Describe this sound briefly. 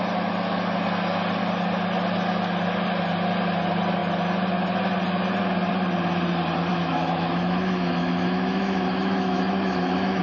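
John Deere 8330R tractor's six-cylinder diesel engine running while it pulls a tillage implement.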